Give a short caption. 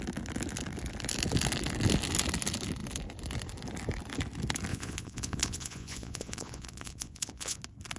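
Small wood fire burning up from a tinder bundle, crackling and hissing up close with rustling of dry tinder and sticks.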